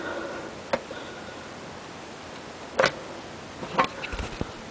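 Sharp plastic clicks of OLPC XO laptop buttons being pressed to recalibrate the touchpad: one about a second in, a louder one about three seconds in and another near four seconds, followed by a few faint ticks and a brief low bump.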